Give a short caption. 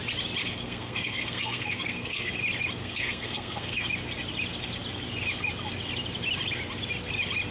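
A dense, continuous chorus of high, rapid chirping bird calls, with many calls overlapping.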